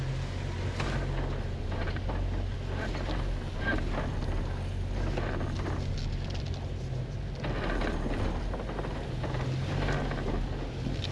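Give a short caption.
Jeep Wrangler Unlimited engine running steadily at low revs as it crawls over rocks, with irregular knocks and crunches as the tyres and body work over the rocks and leaves.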